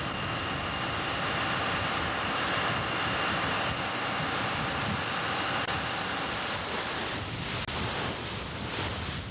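Wind buffeting the microphone and sea water rushing and breaking along the hull of a ship under way at sea, as a steady rushing noise with a low rumble. A thin steady high whine runs over it until about seven and a half seconds in, where the sound drops out for an instant and the whine stops.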